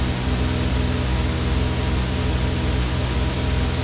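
Steady hiss with a low electrical hum underneath. This is room tone with no distinct event.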